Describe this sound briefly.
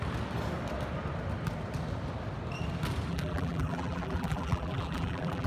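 Volleyballs being hit and bouncing on the court floor of an indoor sports hall: scattered sharp slaps and thuds over a steady wash of hall noise.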